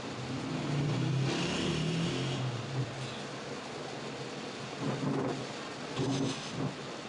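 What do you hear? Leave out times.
Steady background hiss.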